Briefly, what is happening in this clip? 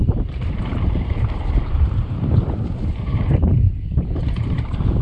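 Mountain bike riding fast down a wet gravel path: steady wind buffeting on a helmet-mounted camera's microphone, with tyre crunch and frequent short knocks and rattles from the bike over the rough surface.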